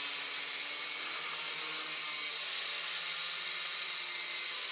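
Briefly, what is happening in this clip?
Small corded grinder with a cut-off wheel running at high speed, with a steady high whine, cutting through the outer sheet-steel panel of a truck's cab corner and rocker.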